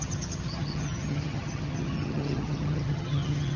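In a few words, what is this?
birds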